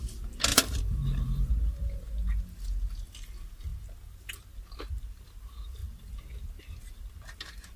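Close-up chewing and biting into crispy fried chicken wings: scattered crunches and mouth clicks, the sharpest crunch about half a second in.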